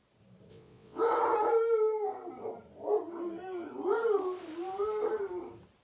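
A long howl that starts about a second in, its pitch wavering up and down for about four and a half seconds before it fades.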